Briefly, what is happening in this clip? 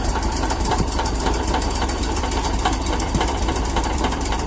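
Engine of a forage chopper running steadily with a fast, even pulsing beat.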